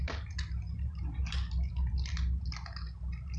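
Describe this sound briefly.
Several cats crunching dry cat kibble, picking it up off stone paving: a run of irregular crisp crunches and clicks.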